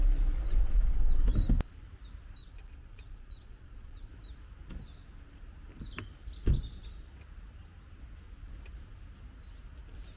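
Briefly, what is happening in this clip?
A Kia hatchback's engine rumbles, heard from inside the cabin.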